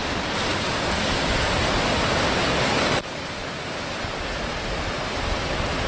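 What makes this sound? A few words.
rain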